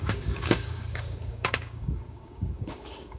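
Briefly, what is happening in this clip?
Scattered plastic clicks and knocks from an external slim DVD-ROM drive and its USB cable being handled on a wooden desk, over a low rumble of handling noise.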